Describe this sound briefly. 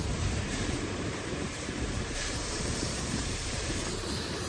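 Steady rumbling noise of a moving vehicle and road, an even roar without a clear engine note.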